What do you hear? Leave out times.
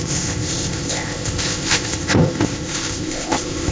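A plastic-wrapped parcel being stuffed into the front storage pocket of a Honda scooter. There are scattered knocks and rustles.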